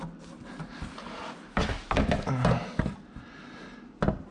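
Irregular knocks and clunks of a brace part being handled and pushed into position against the side-by-side's rear frame: a knock at the start, a cluster in the middle, and one more near the end.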